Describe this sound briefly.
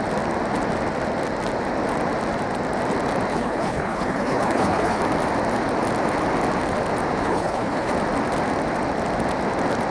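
Onboard sound of a Multiplex Blizzard RC model plane: the motor and propeller run loud with a steady whine.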